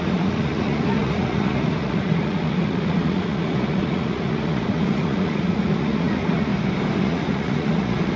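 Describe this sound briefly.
Inside a Toronto streetcar under way: a steady rumble with a low hum from the car running on its rails.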